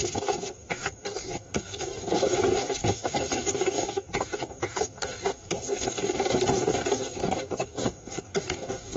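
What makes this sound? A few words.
spoon stirring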